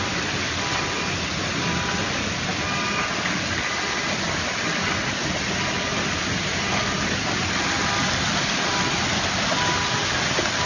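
Heavy hailstorm with torrential rain: a loud, steady, dense roar of hail and rain coming down, with no single strikes standing out.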